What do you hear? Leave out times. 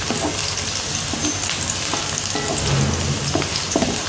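Sliced onions sizzling and crackling in hot ghee in a kadhai, still frying towards golden, with a spatula stirring and scraping against the pan now and then.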